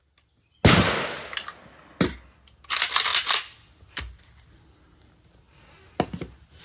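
One rifle shot from a 7.62×39 AK-pattern rifle (Hungarian AK-63DS), about half a second in, with a short echo. A couple of seconds later comes a quick run of loud metallic clacks as the magazine is out and the action is worked to clear the rifle, followed by a few lighter knocks.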